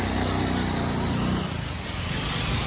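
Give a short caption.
Street traffic.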